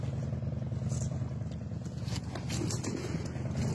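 A steady low engine-like hum with a few faint clicks over it.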